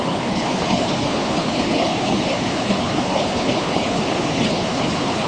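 Sogi Falls, a wide waterfall, and the rapids below it rushing steadily: a continuous, even water noise with no change.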